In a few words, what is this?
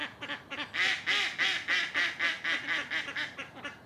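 duck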